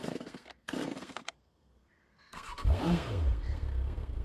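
Two short harsh noisy bursts, then about two and a half seconds in a motorbike engine starts. Its pitch dips, then it settles into a steady low running hum.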